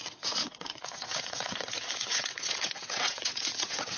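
Packaging of a Pokémon trading-card poster collection box being torn open by hand: a steady run of crinkling and tearing crackles.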